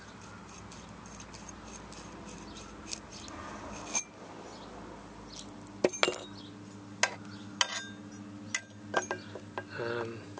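Parts of a cut-open Danfoss filter drier being handled: a string of sharp metallic clicks and clinks as the steel shell, rusty desiccant core and perforated steel screens are pulled apart and knocked together, busier in the second half.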